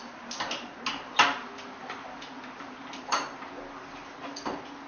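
Irregular metallic clicks and knocks of a wrench working a threaded water-line fitting on top of an electric tank water heater, loosened so that air can get in and the tank can drain. A faint steady hum runs underneath.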